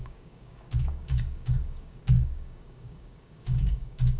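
Computer keyboard being typed on: a few keystrokes about a second in, a single one past the middle, and a quick run of keys near the end.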